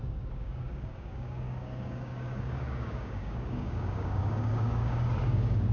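SUV engine and tyres as the vehicle drives up a street and approaches, a steady low hum growing gradually louder.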